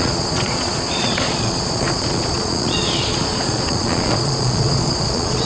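Steady insect chorus, a continuous high trill at two pitches, with a few faint short chirps and light taps over it.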